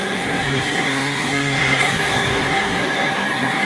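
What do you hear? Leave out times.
Halo Capsule cordless vacuum cleaner's brushless motor running with a steady whine while its floor head is pushed back and forth over dirt on carpet, the pitch dipping briefly a few times.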